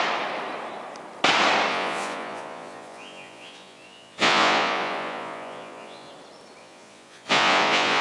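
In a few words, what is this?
gunshot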